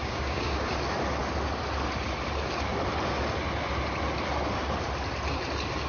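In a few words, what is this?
sea waves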